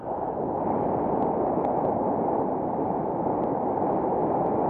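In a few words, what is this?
wind noise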